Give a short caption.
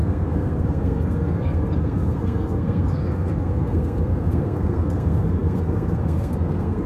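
Steady low rumble of an airliner cabin in flight: engine and airflow noise, unchanging throughout.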